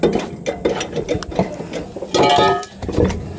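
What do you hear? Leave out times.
Irregular mechanical clicking and metal clinking from hand tools working on a tractor wheel.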